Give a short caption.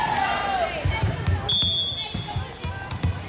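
Indoor volleyball game in a large, echoing gym: the ball is struck repeatedly, short high squeaks come and go, and players and spectators shout and call throughout.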